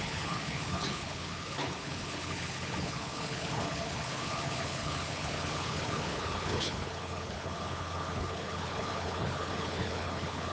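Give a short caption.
Hitachi ZX350LC tracked excavator's diesel engine idling steadily, with a constant low rumble and a steady whine, and a few faint clicks.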